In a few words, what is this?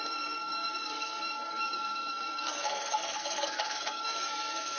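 wood lathe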